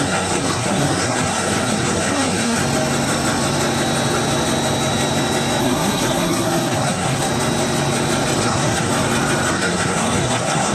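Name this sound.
band saw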